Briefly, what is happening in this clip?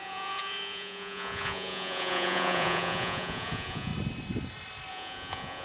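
Radio-controlled model helicopter in flight.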